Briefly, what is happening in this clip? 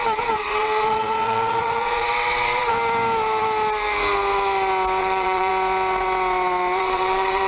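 Suzuki GSX-R600 race bike's inline-four engine at high revs on track, with wind noise over the microphone.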